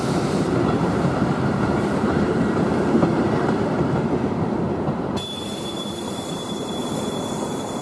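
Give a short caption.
A steam train passing over a level crossing.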